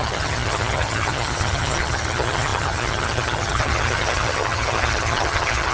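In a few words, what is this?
river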